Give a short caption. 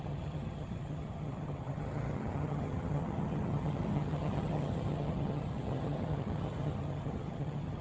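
Distant jet engine noise from a Fokker 70 on its landing roll, a low steady rumble mixed with wind buffeting the microphone.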